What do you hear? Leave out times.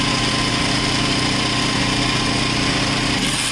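A small motor runs steadily throughout.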